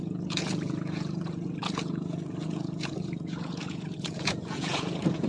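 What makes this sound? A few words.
boat hull water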